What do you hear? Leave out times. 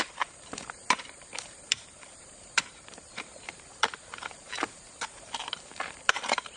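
Steady high-pitched insect buzz.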